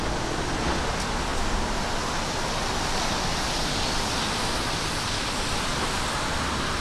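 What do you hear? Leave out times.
Road traffic passing on a wet street, cars and a van with their tyres hissing on the wet surface and engines humming.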